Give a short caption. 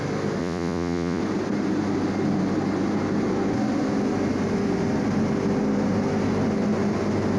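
Marble shot blasting machine running: a steady electric-motor hum under a dense, even noise of the blasting, growing slightly louder over time.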